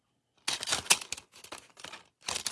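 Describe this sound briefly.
Plastic DVD cases being handled: a run of clicks, knocks and clattering as cases are picked up, knocked together and slid around, with short gaps between bursts.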